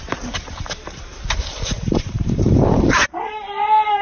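Scuffing footsteps and knocks with wind and handling noise on the microphone as people run across grass, swelling just before a sudden cut. After the cut, a long held vocal cry at a steady pitch begins.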